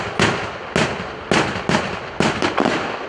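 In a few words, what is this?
fireworks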